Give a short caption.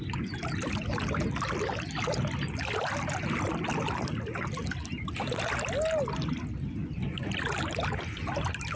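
Water dripping and splashing irregularly as a wet fishing net is lifted and worked through the water by a person wading in a river, over a steady low background noise.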